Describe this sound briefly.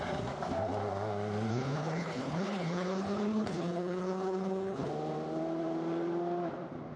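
Rally cars at full throttle. First a car accelerates hard up through the gears.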